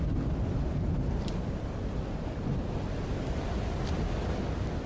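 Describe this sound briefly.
Steady rain hissing.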